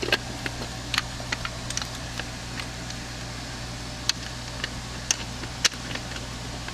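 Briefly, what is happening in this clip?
Scattered light clicks and taps of a plastic distributor cap being seated and its hold-down screws turned with a screwdriver.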